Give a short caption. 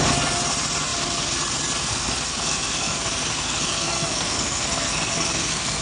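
Homemade bandsaw mill running steadily as it rips teak into rafter boards.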